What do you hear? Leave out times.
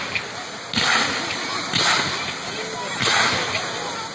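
Fireworks going off.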